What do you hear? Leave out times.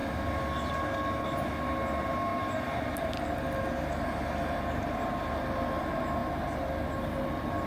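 Steady mechanical hum of a standing train, several fixed tones over a low rumble.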